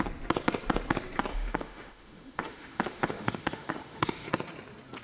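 Weco Asgard 180-shot compound fireworks cake firing, tubes going off in quick irregular succession, several shots a second. Just before the end a loud whistle sets in, falling in pitch.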